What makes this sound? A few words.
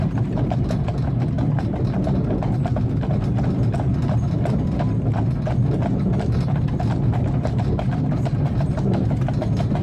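horse hooves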